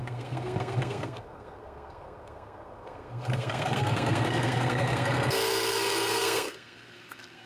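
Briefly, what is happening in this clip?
Electric sewing machine stitching through layered fabric in bursts.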